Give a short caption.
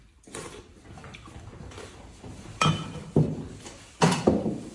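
Ceramic plates and a bowl set down on a cloth-covered table.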